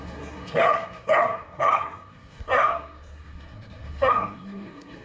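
Dog barking: about six short, sharp barks at an uneven pace.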